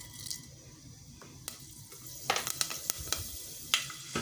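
Fenugreek seeds sizzling in hot oil in a stainless steel pot, the first step of tempering. The sizzle is faint at first, then from about halfway through it picks up into a crackle with many sharp pops.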